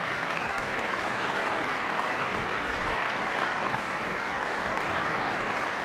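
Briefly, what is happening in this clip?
Concert hall audience applauding.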